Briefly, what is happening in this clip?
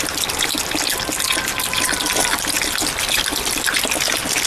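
Virginia opossums chewing and smacking moist diced food from a plate, a dense stream of small wet clicks and smacks.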